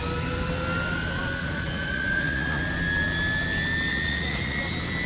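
Helicopter turbine engine spooling up on start-up: a whine that rises steadily in pitch over a low rumble.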